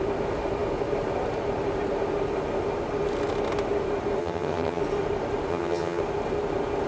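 Cabin sound of a KiHa 11-100 diesel railcar running between stations: a steady drone from the engine and drivetrain with a strong even hum, mixed with wheel and track noise and a faint click about five and a half seconds in.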